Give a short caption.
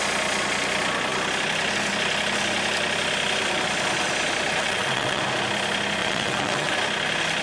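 John Deere compact tractor's diesel engine running steadily as the tractor drives along.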